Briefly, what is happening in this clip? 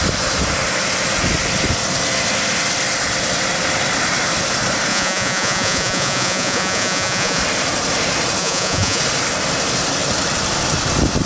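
Twin-turbine helicopter starting up.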